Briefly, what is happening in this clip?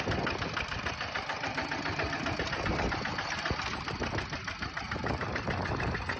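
Two-wheel walking tractor's single-cylinder diesel engine running under load as the tractor works a field on iron cage wheels, with an even, rapid firing beat.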